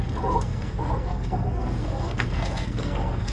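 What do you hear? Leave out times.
Steady low background hum with faint wavering calls above it and a few sharp knocks.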